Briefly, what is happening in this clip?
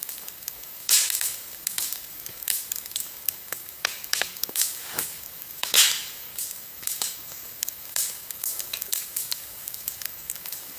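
Wood campfire crackling, with irregular sharp snaps and pops.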